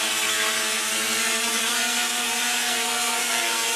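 Twin electric motors and propellers of a homemade RC model plane running at steady throttle while the plane is held on a table: an even, pitched buzzing whine.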